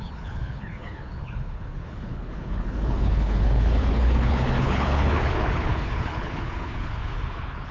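A car passing by: engine and tyre noise swell to a peak about four seconds in, then fade.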